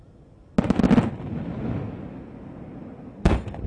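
Aerial fireworks shells bursting: a loud bang with a quick cluster of cracks about a second in, and a second sharp burst near the end, each trailing off into a low rumble.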